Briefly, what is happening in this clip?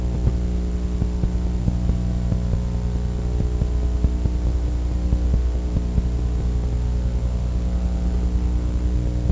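Steady electrical mains hum with a buzz of even overtones, unchanging throughout. This is the hum of a silent film transfer, not the sound of the motorcycles shown.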